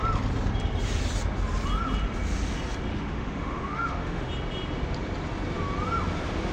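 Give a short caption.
Steady rumble of street traffic.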